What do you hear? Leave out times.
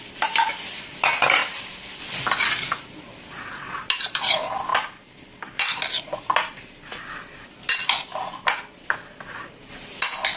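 Metal spoon stirring tuna, diced potato, green pepper and onion in a ceramic bowl: irregular clinks and scrapes of the spoon against the bowl over soft swishing of the food.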